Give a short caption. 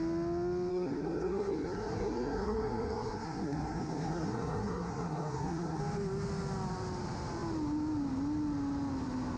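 2017 BMW S1000RR inline-four sportbike engine through an Akrapovic exhaust at track pace.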